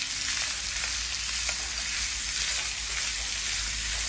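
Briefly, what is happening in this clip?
Diced pork fat sizzling in a hot pan as it starts to render, stirred with chopsticks that tick lightly against the pan, over a low steady hum.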